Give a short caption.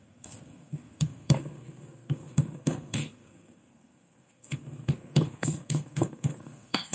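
Roasted cashew nuts being cracked by pounding with a hand-held pounder on a hard jar top: sharp knocks in three runs of quick strikes with short pauses between.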